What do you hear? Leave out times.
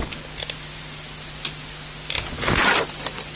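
Handling sounds at a radio workbench: a few sharp clicks and knocks.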